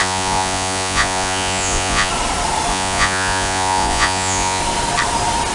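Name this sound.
clock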